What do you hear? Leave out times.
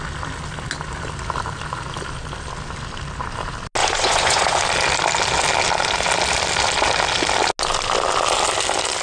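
Chicken pieces frying in hot oil in a pot, a steady sizzling crackle.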